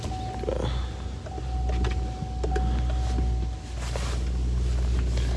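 A 6.6-litre Duramax V8 turbo-diesel idling steadily, heard from inside the cab. A thin steady whine runs over it and stops about three and a half seconds in, and there are a few light clicks.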